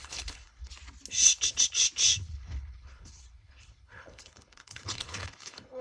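Paper rustling and crinkling as journal pages and paper pieces are handled and slid into place, with a quick run of about five loud rasping strokes about one and a half seconds in and more rustling near the end.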